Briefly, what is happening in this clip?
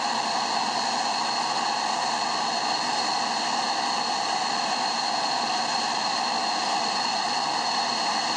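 Mirage 2000D's SNECMA M53-P2 turbofan running steadily at ground idle: a loud, even jet hiss and whine.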